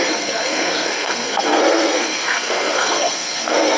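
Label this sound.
footsteps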